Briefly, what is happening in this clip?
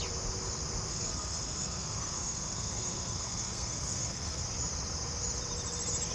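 Steady chorus of crickets and other insects in a rural field. A few brief, faint low thumps are heard.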